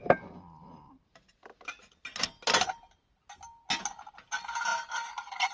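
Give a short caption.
Kitchenware being picked up and set down on a wooden counter: a run of separate clinks, knocks and clatters in about five bouts, one of which rings briefly.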